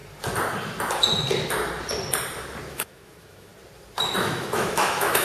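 Table tennis rally: a celluloid ball clicking off the table and the players' rubber-faced paddles, each hit with a short ringing ping and a little echo. The clicks stop for about a second past the middle, then a new series of hits begins.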